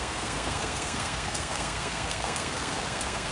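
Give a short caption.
A steady, even hiss like rain, with a few faint ticks.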